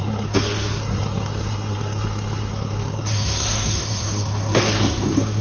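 Heavy diesel engine idling steadily, an engine sound given to a toy backhoe loader, with a burst of hissing air about three seconds in and a few short sharp knocks or swishes, one about half a second in and more near the end.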